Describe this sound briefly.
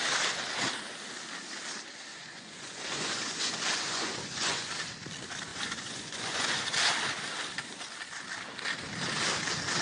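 Skis scraping and hissing over packed snow through a series of turns.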